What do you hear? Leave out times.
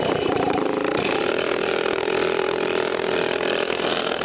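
Rupp minibike's small single-cylinder engine running on the move.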